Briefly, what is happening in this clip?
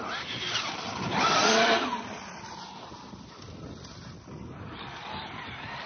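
Electric Losi 5T 1/5-scale RC truck, converted to a Hobbywing 800 kV brushless motor on 8S, driven hard: a motor whine that rises and falls in pitch with the throttle, over tyre noise on loose gravel.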